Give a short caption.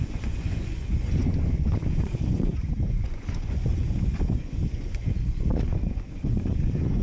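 Mountain bike ridden fast over a dirt-jump trail: a steady low rumble of tyres on dirt and wind buffeting the camera microphone, with frequent knocks and rattles from the bike over bumps and landings.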